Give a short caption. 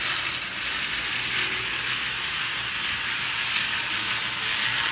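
HO-scale model train running around the track, a steady whirring hiss of its motor and wheels on the rails.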